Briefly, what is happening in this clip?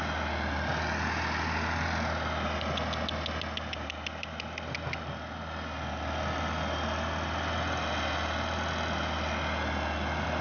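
Komatsu PC120 crawler excavator's diesel engine running steadily under work as the arm digs, its note rising and falling.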